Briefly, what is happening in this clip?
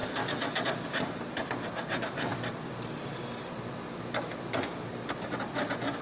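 Pencil scratching and tapping on a plastic patch pressed against a plastic sign housing.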